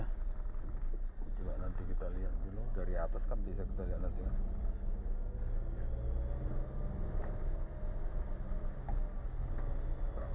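Indistinct talking over a steady low engine hum, with a faint tone rising slowly in pitch midway.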